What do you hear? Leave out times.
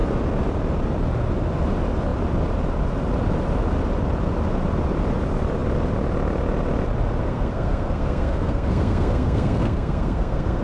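Motorcycle riding at road speed: a steady engine drone mixed with wind rushing over the microphone.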